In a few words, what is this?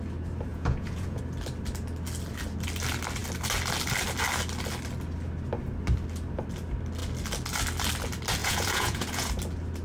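foil wrapper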